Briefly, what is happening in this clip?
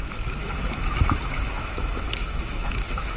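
Scuba diver breathing through a regulator, heard underwater.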